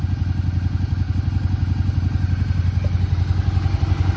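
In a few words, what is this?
motorcycle exhaust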